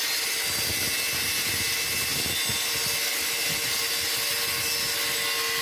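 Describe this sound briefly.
Dekton DK-AG850 850 W angle grinder running with a 100 mm cutting disc, cutting through a square steel tube: a steady, loud grinding hiss.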